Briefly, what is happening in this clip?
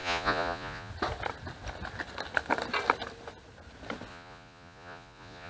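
Mountain bike rolling over rocky, leaf-strewn forest singletrack: tyre noise on rock and dry leaves, with frequent sharp clicks and knocks as the bike jolts over bumps.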